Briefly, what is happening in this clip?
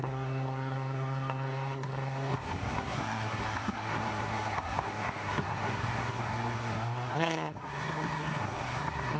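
Volkswagen Passat's 3.6-litre VR6 engine and custom exhaust droning steadily as the car drives, heard from inside the cabin.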